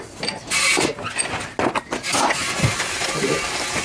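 Small metal engine hardware and its cardboard box being handled: a few sharp clicks and short rustles, the loudest click about two and a half seconds in.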